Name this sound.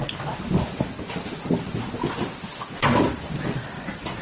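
dog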